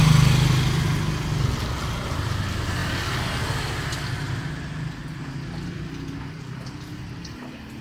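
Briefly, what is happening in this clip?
A motor vehicle passing by on a wet road.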